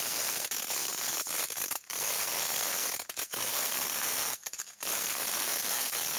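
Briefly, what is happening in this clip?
Welding arc of a wire-feed (MIG-type) welder running a bead on steel. A steady low hum comes first.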